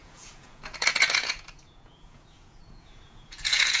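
Hollow plastic sound cubes from a memory game being shaken, the loose contents inside rattling in short bursts about a second in and again near the end.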